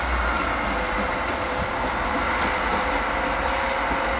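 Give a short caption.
SNCF X 73500 diesel railcar running slowly past, its engine giving a steady drone with faint whining tones that drift slightly in pitch.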